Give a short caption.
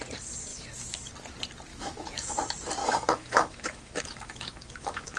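Old English Sheepdog eating chunks of turkey and liver from a bowl, chewing and gulping with a steady run of small wet clicks.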